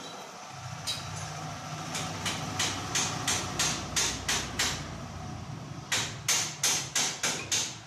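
Hammer blows on the steel frame of a two-row corn planter during assembly: a single strike, then a run of about nine at roughly three a second, a short pause, and about six more. A steady low hum runs underneath.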